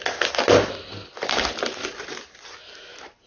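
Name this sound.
plastic bag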